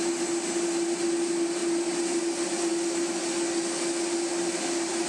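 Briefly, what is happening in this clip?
KLM Airbus A330-200's twin jet engines running at low taxi power, a steady whine and rush.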